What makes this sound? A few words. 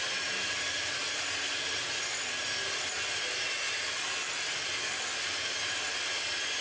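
hand mixer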